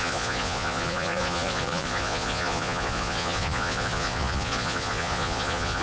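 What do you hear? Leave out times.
Fish pulusu simmering in a kadai: a steady bubbling made of many small crackling pops, while a ladle spoons the curry over the whole fish.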